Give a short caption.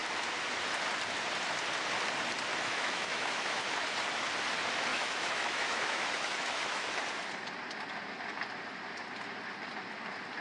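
Heavy rain pouring down.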